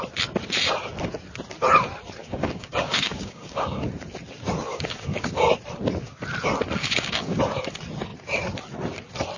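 Running footsteps through grass and brush with the rattle of a handheld phone, broken by repeated short cries.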